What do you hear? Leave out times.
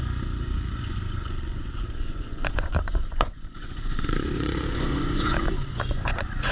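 Dirt bike engine running at low revs.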